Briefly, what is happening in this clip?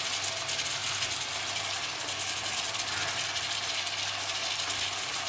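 Goat meat sizzling steadily in hot ghee and browned onions in a stainless-steel pressure cooker.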